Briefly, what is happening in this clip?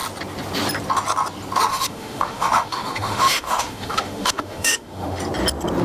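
Hand work with steel pieces on a milling machine table: irregular scraping and rubbing strokes with light metallic clinks.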